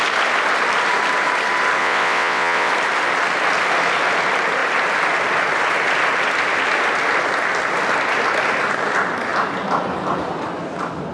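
Audience applauding for a prize-winner, steady at first, then thinning out over the last few seconds into scattered separate claps.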